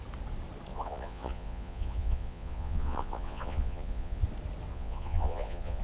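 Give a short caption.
Paddling a small boat through shallow marsh water: uneven paddle strokes with splashes and drips off the blade, over a low, uneven rumble.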